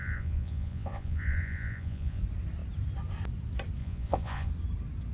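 A crow caws twice, near the start and about one and a half seconds in. A kitchen knife slices a sausage on a wooden chopping block, its blade tapping sharply against the wood several times in the second half. A steady low rumble runs underneath.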